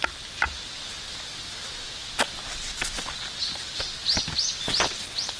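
Footsteps and light knocks on dry leaf litter and grass as camp gear is set down. From about halfway, a bird calls over and over with short, high, arching notes, roughly two a second.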